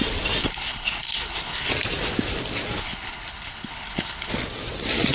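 Metal spatula clicking and scraping against a large metal karahi as sugar is worked into grated carrots for gajar ka halwa. The sharpest clink comes about half a second in, with lighter taps scattered through.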